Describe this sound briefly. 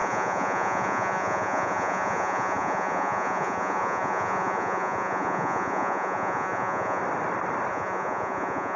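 Steady harbour ambience.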